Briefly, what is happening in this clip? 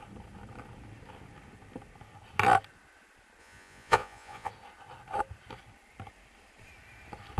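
Wind rushing over an action camera's microphone during a tandem paraglider flight, with sharp knocks from the camera mount now and then.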